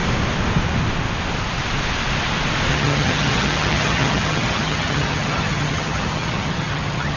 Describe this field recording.
ambience of the beach in winter